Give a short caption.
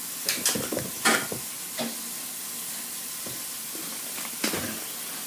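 A cat's paws and claws scrabbling and scuffing on carpet as it pounces at a laser dot: irregular rustles and scratches.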